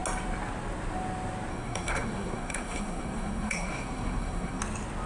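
Metal spoon clinking against a bowl about five times, sharpest near half a second and about three and a half seconds in, with faint chewing between.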